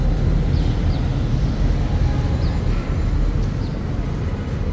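Steady street traffic noise, mostly a low rumble, with a few faint short high chirps over it.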